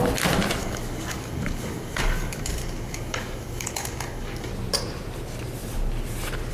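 Scattered small clicks and knocks in a quiet church as people handle papers and books and shift in wooden pews. A few sharp clicks stand out, and there is a low thump near the end.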